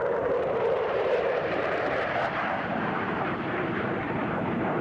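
USAF Thunderbirds F-16 Fighting Falcon jets flying past in formation: loud, steady jet engine noise, its strongest tone dropping slightly in pitch about one and a half seconds in as the jets pass.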